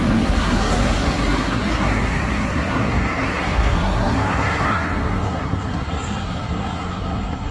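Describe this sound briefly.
Caterpillar 313C hydraulic excavator's diesel engine running steadily while it digs and swings, with a hiss that comes and goes over the hum.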